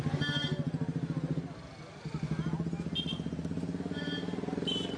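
Motorcycle engine running close by with a fast, even pulse, dropping away for about half a second a little over a second in and then picking up again, over crowd voices and a few short high-pitched blips.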